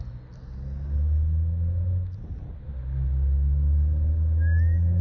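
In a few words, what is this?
car engine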